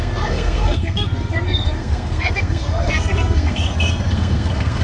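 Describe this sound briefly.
Busy street crowd: many voices talking over one another, with a steady low rumble underneath throughout.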